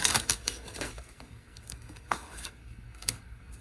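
A torn Pokémon booster pack wrapper crinkling as the trading cards are slid out of it, then a few light clicks of the card stack being handled.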